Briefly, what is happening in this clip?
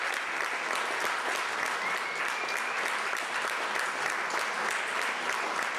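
Large indoor audience applauding steadily, a dense continuous clatter of many hands clapping.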